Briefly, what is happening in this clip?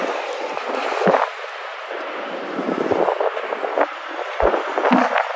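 Wind buffeting the microphone in gusty crackles over faint airport noise.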